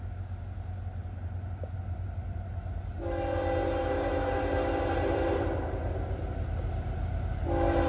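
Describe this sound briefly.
Lead locomotive of an approaching CSX intermodal train sounding its horn: two long blasts and a short one.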